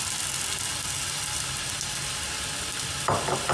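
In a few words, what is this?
frying batter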